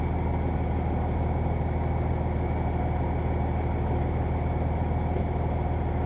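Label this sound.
diesel engine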